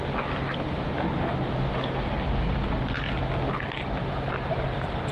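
Footsteps crunching on leaf litter and gravel, with faint scattered clicks, over a steady low engine hum that stops shortly before the end.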